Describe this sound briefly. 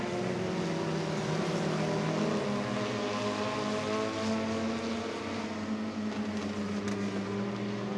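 Engines of compact sedan race cars running laps on a dirt oval, their notes rising and falling as the drivers accelerate down the straights and lift for the turns.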